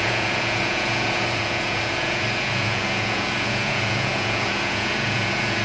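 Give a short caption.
Speedboat engine running steadily at speed, with the rush of wind and churning water as the hull moves.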